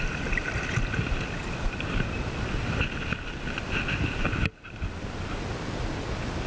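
Steady rushing noise of flowing river water with wind buffeting the microphone. It breaks off sharply about four and a half seconds in and resumes as a plainer hiss.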